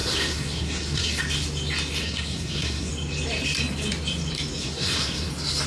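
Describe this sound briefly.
Fingers squeezing and mixing rice with smoked pork curry by hand, a run of short wet squishes and clicks.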